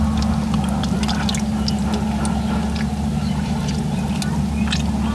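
Eels wriggling through wet mud: scattered small wet clicks and squelches over a steady low hum.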